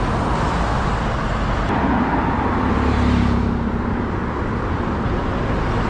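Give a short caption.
Highway traffic passing close by: motor scooters and heavy trucks, among them a container semi-trailer, with a steady mix of engine drone and tyre noise that swells and eases as each vehicle goes past.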